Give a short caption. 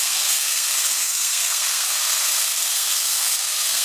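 Steam locomotive 3642, a NSW 36 class 4-6-0, standing and blowing off steam in a loud, steady hiss, heard from right beside it in the steam cloud.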